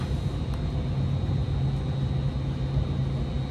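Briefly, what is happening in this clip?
Caltrain commuter train heard from inside a passenger car, pulling out of a station and picking up speed.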